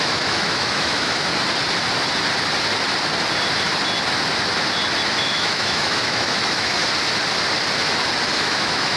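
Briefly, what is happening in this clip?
Saptakoshi river in flood rushing through the Koshi Barrage: a steady, unbroken rush of churning, turbulent floodwater.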